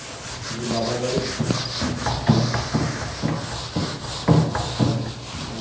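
Whiteboard being wiped with a hand-held duster: a series of rubbing strokes across the board, with two sharper knocks about two and four seconds in.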